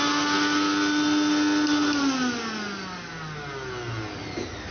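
Bajaj 500 W mixer grinder's motor running at full speed with no jar fitted, a steady high whine, then cut off about two seconds in and spinning down with a falling whine over the next two seconds. A light knock comes near the end. It runs with its switch bypassed, which shows that the motor is sound and the switch is at fault.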